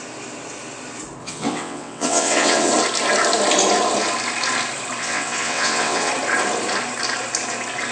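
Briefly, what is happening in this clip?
Toilet flushing.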